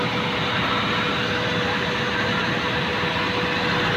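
Ship's cargo crane machinery running with a steady mechanical drone and hum while it hoists a container load; a lower steady tone joins in near the end.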